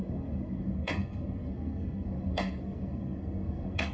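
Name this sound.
metronome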